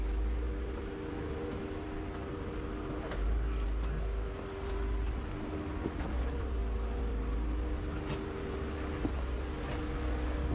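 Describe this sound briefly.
Jeep engine running at low speed while crawling a rocky trail: a steady drone over a deep rumble that swells and eases, with a few sharp knocks along the way.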